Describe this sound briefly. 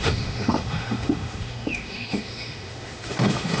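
A small flathead catfish is lifted out of the lake in a landing net and brought into a boat, with knocks and clatters of the net, its handle and the fish against the boat's side.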